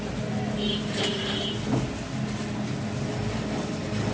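A steady low mechanical hum, with a faint brief high tone about a second in.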